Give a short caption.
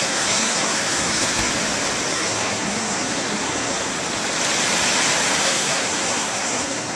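Ocean surf washing steadily on a beach, with wind on the microphone.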